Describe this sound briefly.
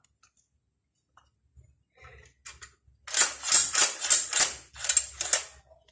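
Metal and plastic parts of a circular saw clicking and rattling as its edge guide is fitted to the base plate and adjusted by hand.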